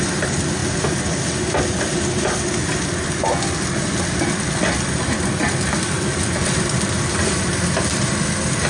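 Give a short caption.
Fried rice sizzling in a nonstick skillet, stirred and tossed with a spatula.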